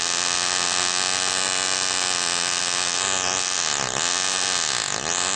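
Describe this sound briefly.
Bernzomatic propane torch with HHO fed into its air holes, burning hard with a loud hiss and a humming tone that wavers and dips in pitch several times.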